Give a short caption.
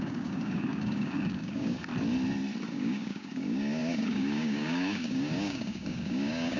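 KTM 300 XC-W two-stroke dirt bike engine with an FMF exhaust, revving up and down under constant throttle changes as it is ridden.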